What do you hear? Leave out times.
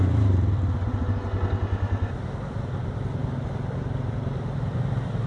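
ATV engine running under load through a creek crossing, its pitch rising and falling with the throttle.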